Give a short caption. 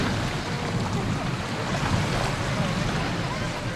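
Beach ambience: small sea waves washing ashore and wind on the microphone, a steady rush, with faint distant voices of bathers now and then.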